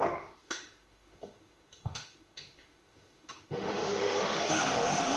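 A few knocks and clicks, then an electric stand mixer switched on about two-thirds of the way in, its motor running steadily with the beater churning sticky yeast dough for Easter bread, cut off suddenly near the end.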